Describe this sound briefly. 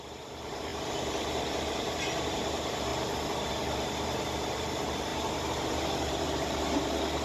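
Electric flour mill (grain chakki) running steadily, its motor and belt-driven grinder giving a continuous hum.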